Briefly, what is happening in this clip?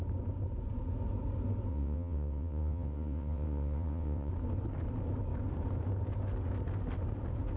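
Steady low rumble of wind buffeting the microphone, mixed with road and tyre noise from riding a road bike at racing speed.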